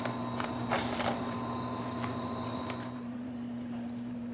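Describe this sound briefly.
Clear plastic vacuum-bag film crinkling and clicking as it is handled around a ski in its layup, over a steady hum.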